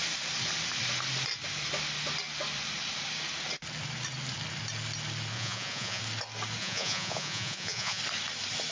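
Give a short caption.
Chicken feet sizzling as they fry in a wok, with a metal spatula stirring them and clicking and scraping against the pan.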